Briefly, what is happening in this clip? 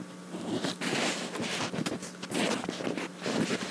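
Handling noise from a phone held and moved in the hand: rustling and shuffling with scattered knocks.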